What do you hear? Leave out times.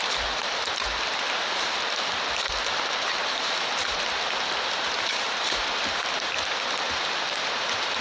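Steady rain hiss with scattered sharp ticks and knocks, as a mat of wood rush turf is cut and torn up from the forest floor by hand.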